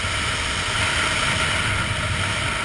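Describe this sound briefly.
Steady rush of wind over a GoPro's microphone as a skier descends at speed, mixed with the hiss of skis sliding over groomed snow.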